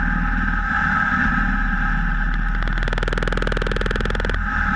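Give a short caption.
Cruiser motorcycle riding at road speed, heard from a camera mounted low beside the front wheel: a steady engine drone mixed with wind and road noise.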